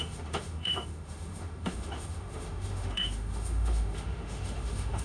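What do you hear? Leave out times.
Stone pestle grinding soft fried chilies in a stone mortar (Indonesian ulekan and cobek) to make sambal: a wet crushing and scraping, broken by six sharp knocks of stone on stone, irregularly spaced.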